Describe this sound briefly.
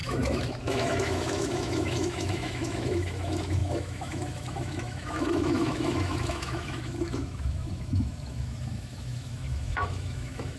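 A tank toilet flushing.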